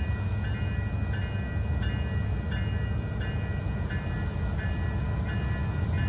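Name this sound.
crossing bell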